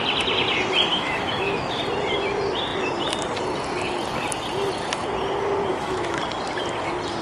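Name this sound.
songbird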